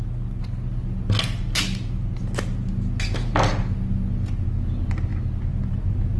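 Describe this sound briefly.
Tape being pulled off a roll.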